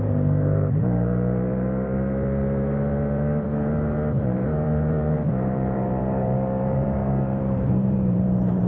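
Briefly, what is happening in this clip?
Yamaha motorcycle engine under way, climbing in pitch through the revs and dropping back at each gear change, several times over.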